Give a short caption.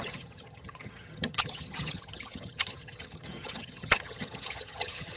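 Water splashing and sloshing against a boat's hull as a hooked loggerhead sea turtle moves at the surface alongside.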